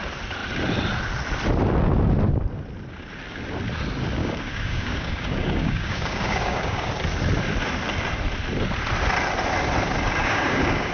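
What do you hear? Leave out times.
Wind buffeting the microphone of a chest-mounted action camera on a skier moving downhill, mixed with the hiss of skis sliding and carving on groomed snow. The noise swells and eases with the turns.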